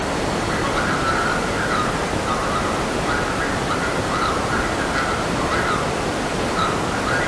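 Steady hiss and noise of an old videotape soundtrack, with faint, indistinct sounds coming and going in it.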